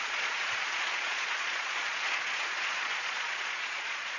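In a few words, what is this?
applause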